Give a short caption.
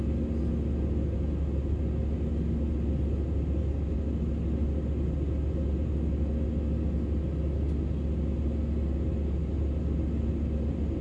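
Steady engine and airflow noise inside the passenger cabin of a jet airliner in its climb after take-off, with a low hum that pulses on and off at an even pace.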